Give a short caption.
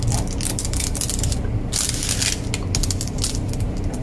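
Light crinkling and ticking of a folded parchment baking cup being handled and pressed flat while tacky glue is squeezed onto its flaps.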